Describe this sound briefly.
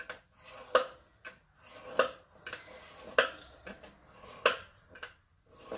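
A scoring stylus drawn across designer series paper along the grooves of a scoreboard.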